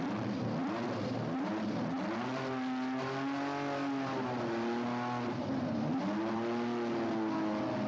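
Ford Cosworth 1.5-litre twin-turbo V6 Formula One engine running, its revs rising and falling again and again. It keeps running because the kill switch fails to cut it.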